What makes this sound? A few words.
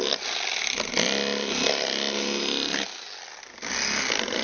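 electric knife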